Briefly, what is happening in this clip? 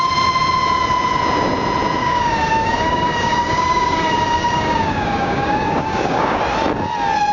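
ImmersionRC Vortex Pro FPV racing quadcopter's motors and propellers whining as heard from its onboard camera, the pitch rising and falling with throttle.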